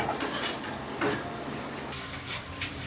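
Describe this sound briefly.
Tap water running into a stainless steel sink while dishes and barista tools are washed, with a few sharp clinks of crockery and metal.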